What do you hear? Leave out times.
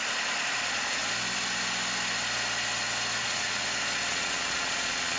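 Ford Transit van's diesel engine running just after a hard cold start on jump leads, its speed dropping and picking up again several times as it settles.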